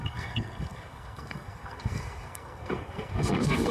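Sea-Doo personal watercraft's engine running low and quiet, then revving up sharply near the end as its jet pump throws water out behind.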